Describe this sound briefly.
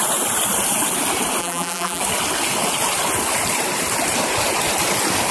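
Small rocky mountain stream running over stones and little cascades.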